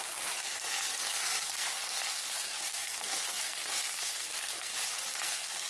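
Sliced arbi (colocasia) and green chillies sizzling in hot oil in a kadhai while stirred with a wooden spatula: a steady hiss with fine crackling throughout.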